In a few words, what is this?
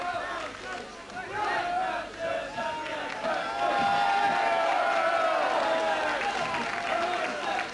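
crowd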